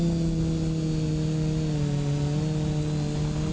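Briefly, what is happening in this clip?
TBS Discovery quadcopter's brushless motors and propellers giving a loud, steady multi-rotor hum, picked up by the camera on board.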